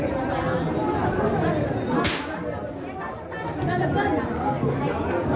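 Crowd of people chattering and talking. About two seconds in there is one brief, sharp hissing crack, the loudest moment.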